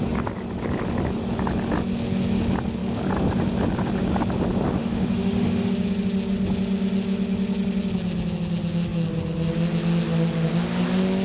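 A tricopter's three SunnySky 1400KV brushless motors and props buzz steadily in flight, heard from the onboard camera, with the pitch sagging and wavering as the throttle changes. About a second before the end the buzz gives way to a rough rushing noise.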